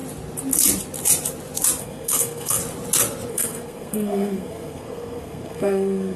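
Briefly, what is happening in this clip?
Crisp, hollow fuchka (pani puri) shells cracking as fingertips punch holes in their tops: a quick run of about eight sharp crackles.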